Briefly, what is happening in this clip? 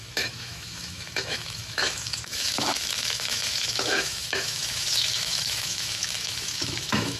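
Chopped garlic sizzling in hot oil in a steel wok.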